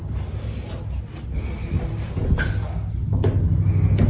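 Footsteps and small handling knocks at irregular intervals over a steady low hum, as someone walks with the camera through an empty room.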